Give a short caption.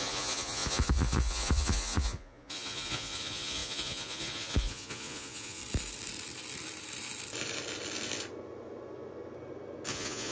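Wire-feed (MIG) welder arc crackling and hissing on steel motor-mount brackets, in several separate runs that start and stop abruptly.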